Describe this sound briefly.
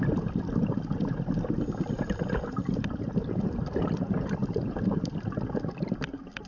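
Scuba diver breathing through a regulator underwater.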